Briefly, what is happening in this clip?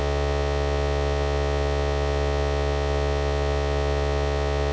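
A steady, unchanging electrical hum made of several fixed tones, deepest and strongest at the bottom, with no other sound.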